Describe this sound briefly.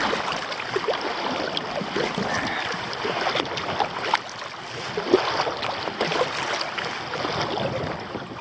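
A kayak being paddled through choppy water: irregular splashes from the paddle and water slapping against the hull.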